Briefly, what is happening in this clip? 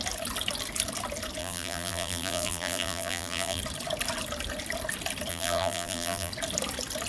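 Aquarium water running and splashing steadily with a fine crackle, over a wavering mid-pitched hum.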